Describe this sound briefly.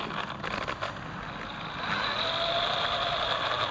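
Electric RC buggy's motor and gears whining, heard from a camera mounted on the car, over the rumble of its tyres on the floor.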